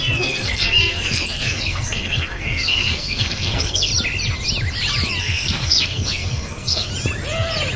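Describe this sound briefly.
Garden birds chirping and singing, many short overlapping high calls and trills.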